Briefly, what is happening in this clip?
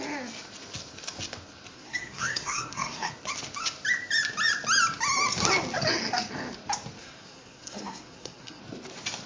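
Young puppies play-fighting, giving small growls and short high whimpering squeals in quick runs.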